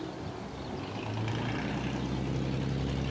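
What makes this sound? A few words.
engine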